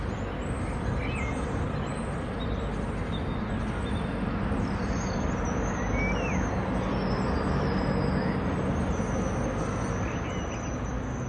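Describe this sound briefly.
Steady outdoor street noise, mostly a low traffic rumble, with a few brief high chirps.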